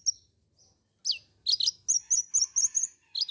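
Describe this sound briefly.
Male Van Hasselt's sunbird (kolibri ninja) singing in full voice: rapid runs of short, high, sharp chirps and trills, coming in bursts with brief pauses between them.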